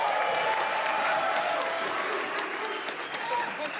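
Audience applauding, with a voice or two calling out at first. The applause is dense for about two seconds, then thins to scattered claps toward the end.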